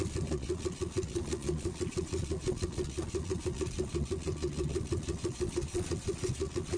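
Small fishing boat's engine running steadily with an even, rapid chugging beat.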